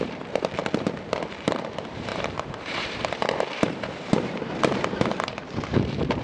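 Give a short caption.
Fireworks display: a dense, continuous barrage of crackles and pops from shells and fountains.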